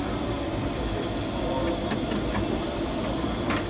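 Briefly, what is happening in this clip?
Cab of the 1925 Baldwin steam locomotive Ernest S. Marsh rolling along the track: a steady rumble and rattle.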